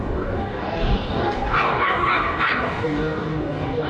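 A dog barking four times in quick succession about one and a half seconds in, over the murmur of people talking.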